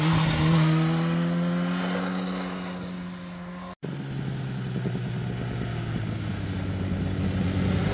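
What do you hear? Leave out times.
Motorcycle engines heard in three separate passes through a hairpin bend. In each pass the engine note rises and falls with the throttle, with sudden jumps and drops in pitch as the riders shift gears.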